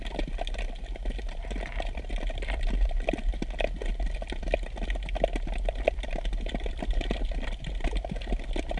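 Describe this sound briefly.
Underwater ambient noise: a steady low rumble with constant fine crackling clicks.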